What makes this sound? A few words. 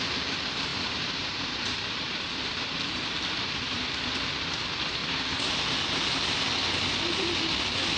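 rain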